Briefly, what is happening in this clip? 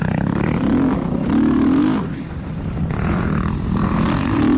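Dirt bike engine running hard under the rider, its revs repeatedly rising and falling.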